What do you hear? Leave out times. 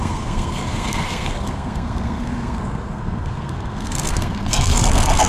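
Low steady rumble of wind and water.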